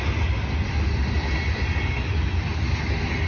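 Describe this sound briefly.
Herzog hopper cars of a freight train rolling past close by: a steady, loud low rumble of steel wheels on rail.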